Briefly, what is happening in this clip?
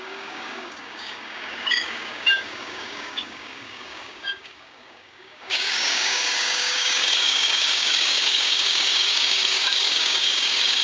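Steel brake discs and a spacer plate clinking and knocking as they are handled.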